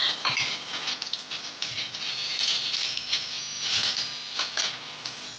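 Dishes and metal spoons clinking while being washed at a stainless steel sink, over the faint hiss of a running tap. A handful of sharp clinks, the loudest about three and a half seconds in as spoons go into a plastic dish rack.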